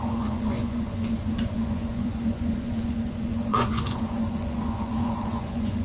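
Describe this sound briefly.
Handling noises of a small stretched canvas being lifted and tilted: scattered light clicks and taps.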